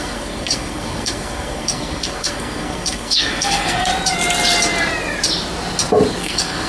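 A clock ticking steadily, a little under two ticks a second. A bird calls briefly in the middle, and a single sharp knock comes about five and a half seconds in.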